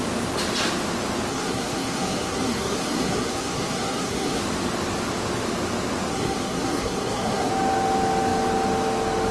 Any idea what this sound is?
Soundscapes > Urban
aeolian harp 20250906 1614
Part of my "Aeolian Harp" pack. An interior domestic soundscape, with an aeolian harp playing in the wind. The aeolian harp sits in a windowsill with the breeze coming in through the window. The aeolian harp is a prototype that I have made. It's constructed of maple plywood and mahogany, and has nylon strings tuned in unison to G3. This has been edited, with various cuts crossfaded due to wind noise that I had not accounted for. Featuring:
wind in trees outside, rustling bushes and leaves
sounds of human activity inside and outside, including shuffling of drawing pencils in a case
metallic chimes being rattled inside
a dog walker, barking dog, pedestrians passing engaged in conversation
a far-off siren
passing cars
Recorder: Sony PCM-D50, 90-degree mic pattern, no wind sleeve.
aeolian, aeolian-harp, wind-harp